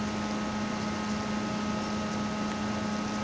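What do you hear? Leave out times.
Steady electrical hum with a faint hiss underneath: quiet room tone.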